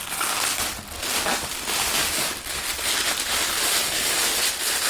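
Cardboard shoeboxes and paper packing crinkling and rustling as sneakers are handled and taken out, a dense run of crackles with small knocks.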